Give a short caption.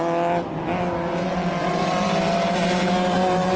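Off-road racing buggy engines running hard at high revs, the pitch climbing and dropping again and again with throttle and gear changes as the buggies race by.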